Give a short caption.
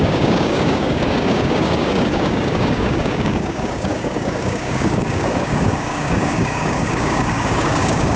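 Motorbike engine running steadily as the bike rides along, heard from on board.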